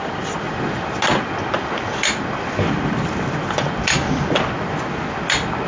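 Four sharp metallic clicks and a few softer knocks of hand tools being fitted onto a chainsaw's clutch, spaced about a second apart.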